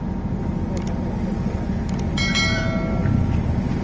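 Steady low rumble, with a few light clicks and a brief bell-like metallic ring of several held tones about two and a half seconds in.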